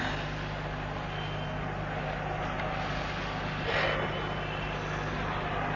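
Steady background noise with a constant low hum, swelling slightly about four seconds in.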